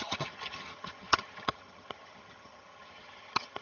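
A few sharp, isolated knocks and clicks over faint outdoor background, the loudest about one and a half seconds in and two smaller ones near the end.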